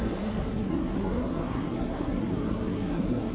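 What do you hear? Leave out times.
Steady loud rush of an automatic tunnel car wash heard from inside the car.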